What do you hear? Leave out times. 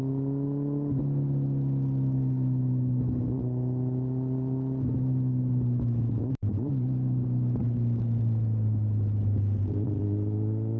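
2013 Kawasaki Ninja ZX-14R's inline-four engine through Yoshimura mufflers, running under way: the revs climb and ease off several times, with sudden drops in pitch after the climbs.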